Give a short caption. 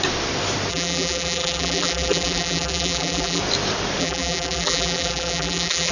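Plastic pen tapping and clicking against the screen of a child's magnetic drawing board.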